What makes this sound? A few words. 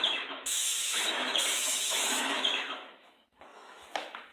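paint sprayer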